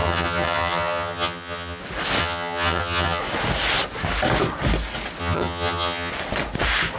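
Fabric pouch being handled and smoothed by hand: cloth rustling and rubbing, with a few light taps and knocks as it is pressed into shape and set down on the cutting mat.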